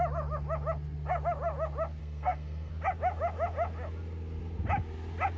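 Dog barking in quick runs of four or five sharp barks, with two single barks near the end, over the steady low drone of a vehicle engine.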